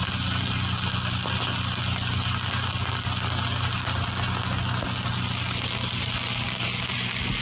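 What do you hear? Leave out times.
Homemade thermite of aluminum powder, sulfur and silicon dioxide burning in a small can.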